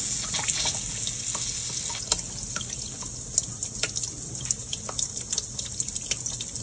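Water spraying from an opened bleed valve on a hydronic Sunrad radiator into a plastic bucket: a steady hiss with many scattered splashes and drips. The radiator is being bled to clear the blockage that has kept it cold.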